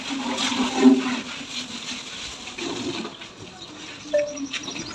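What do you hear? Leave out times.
Water from a garden hose spraying and splashing onto a JCB backhoe loader's tyre and bodywork, an uneven spattering hiss.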